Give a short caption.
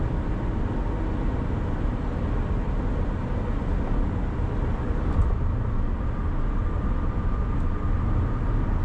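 Car cruising on a freeway at about 120 km/h, heard from inside: a steady low road and tyre noise with engine hum.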